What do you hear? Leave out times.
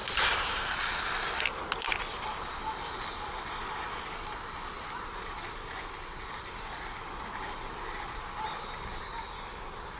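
Crickets and other insects chirping steadily in a continuous high-pitched drone.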